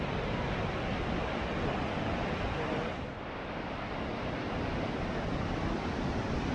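Steady rushing roar of a waterfall on the Yellowstone River, with a brief dip about three seconds in.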